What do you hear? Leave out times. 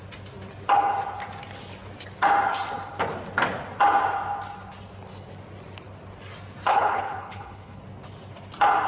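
Hammer blows on metal.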